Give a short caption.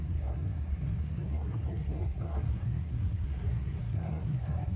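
Production sedan race car engines running at low revs, a steady deep rumble, with a voice talking over it.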